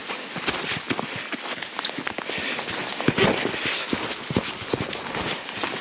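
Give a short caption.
Footsteps crunching on a thin layer of snow over dry leaf litter, a dense crackle of many small irregular crunches.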